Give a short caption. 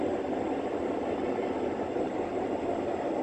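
Electric commuter train running through a tunnel, heard from inside the train: a steady rumble of wheels on rail that echoes off the tunnel walls.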